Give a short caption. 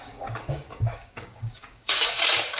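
A metal spoon clicks and scrapes in a plastic yoghurt pot, with crunching as hard chocolate pieces are chewed. The sounds come in short separate bursts.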